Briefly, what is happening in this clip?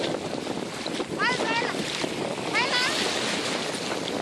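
Wind buffeting the microphone over small sea waves washing ashore.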